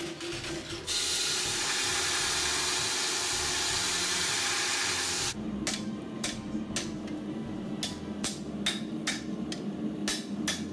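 About a second of quick, even strikes, then a loud steady rushing noise for about four seconds that stops abruptly. After that a blacksmith's hand hammer strikes a red-hot steel sword blade on the anvil in quick runs of blows, about two or three a second.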